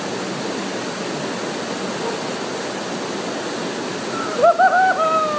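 Waterfall pouring into a rock pool, a steady loud rush of water. Near the end a person's voice lets out a high, wavering cry that settles into a long held note.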